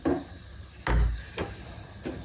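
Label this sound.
spatula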